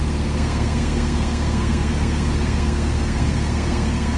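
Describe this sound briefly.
ICP/Carrier heat pump outdoor unit running, a steady low hum from its compressor and condenser fan.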